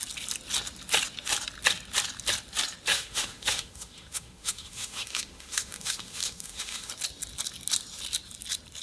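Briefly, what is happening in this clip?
Gloved hands squeezing, kneading and patting a sticky minced-chicken mixture, giving a dense run of wet squishing and crackling.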